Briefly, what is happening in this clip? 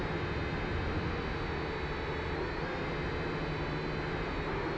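Radio-controlled model car's motor running steadily close to the microphone, a continuous whine that wavers slightly in pitch as the car drives.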